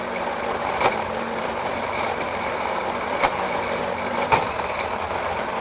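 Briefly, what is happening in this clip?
Petrol brush cutter running steadily under load as its blade cuts weeds and straw.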